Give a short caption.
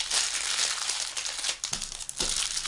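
Foil trading-card pack wrappers crinkling and tearing as basketball card packs are opened by hand.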